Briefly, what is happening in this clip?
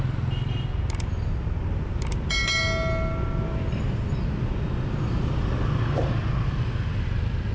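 Steady rumble of a motorcycle ride through busy city traffic, engine, road and wind noise together, with vehicle horns beeping.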